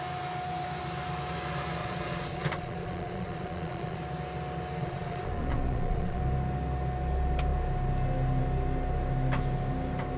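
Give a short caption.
Torchmate CNC plasma cutter's torch hissing loudly and steadily as it cuts.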